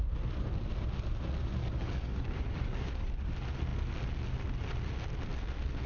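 Heavy rain beating on the roof and windshield of a moving vehicle, heard from inside, over a steady low rumble of the vehicle on the wet road.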